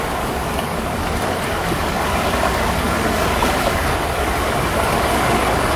大武崙澳仔漁村, Keelung City - On the coast
sound of the waves, On the coast
Zoom H2n MS+XY +Sptial Audio